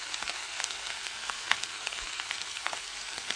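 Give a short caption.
Sliced oyster mushrooms sizzling steadily as they sauté in a frying pan, their liquid cooked off and the pieces browning. A wooden spoon stirring them gives scattered short scrapes and taps against the pan.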